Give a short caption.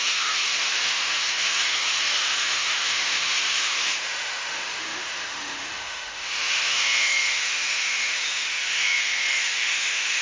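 Angle grinder grinding small steel pieces: a steady, hissy grind.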